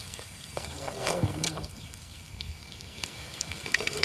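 Fish frying in hot oil in an open wok, a light crackle that turns into dense sizzling near the end as fresh pieces go into the oil. A short voice-like call sounds a little over a second in.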